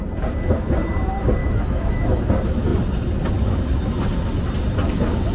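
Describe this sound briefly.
Escalator running: a steady low mechanical rumble with many light clicks.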